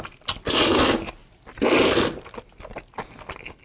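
A person slurping noodles off chopsticks: two long, loud slurps, the first just under a second in and the second about a second later, with small wet mouth clicks between.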